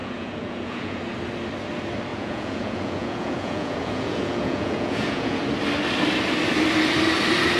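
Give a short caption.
Electric passenger train running along a station platform, its motor hum and wheel and rail noise growing louder, with a hum that rises slightly in pitch.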